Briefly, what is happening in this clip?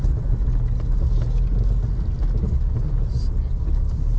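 Jeep LJ's 4.0-litre inline-six running at a steady cruise while the tyres roll over a dirt road, heard from inside the cab as a steady low rumble.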